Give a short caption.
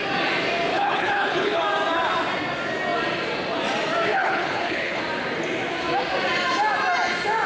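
Chattering voices of coaches and spectators in a gym, with two shrill referee whistle blasts.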